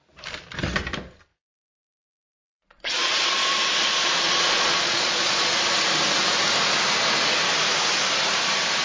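Dyson V15 Detect cordless stick vacuum switching on about a third of the way in, spinning up within a fraction of a second, then running steadily with an even rushing suction noise. A brief, low handling knock comes about half a second in, before it starts.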